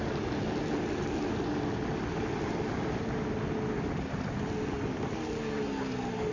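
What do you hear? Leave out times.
KTM Duke 250's single-cylinder engine running steadily under way, with wind rushing over the camera microphone.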